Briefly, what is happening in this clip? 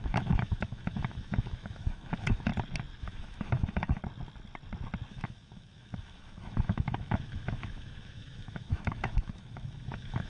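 Mountain bike riding fast down a rocky, gravelly trail: tyres rolling over loose stones with a steady rumble, and the bike rattling with frequent sharp knocks as it jolts over rocks.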